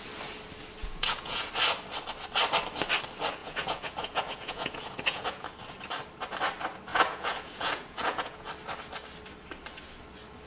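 A kitten's claws and paws catching and scraping on a thick towel as it clambers over the edge of the bed, a run of short rustling scratches that starts about one and a half seconds in and dies away near the end.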